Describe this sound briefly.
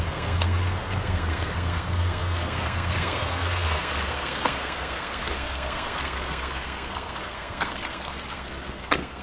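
A wide, fast river rushing past a rocky bank, with wind rumbling on the microphone.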